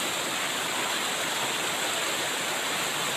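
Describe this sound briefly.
Rushing river water.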